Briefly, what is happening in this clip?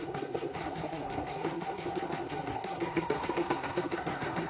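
CNY portable computerized embroidery machine stitching a design on a test run after servicing.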